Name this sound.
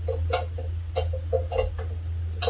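ticking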